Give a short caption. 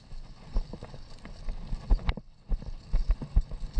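Commencal mountain bike ridden over a bumpy dirt single track: low tyre rumble with frequent knocks and rattles as the bike hits bumps.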